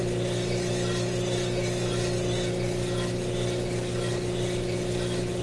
fuji royal coffee roaster
...roasting 1kg coffee beans...entire process
강원도, 대한민국, 24 March 2021, ~09:00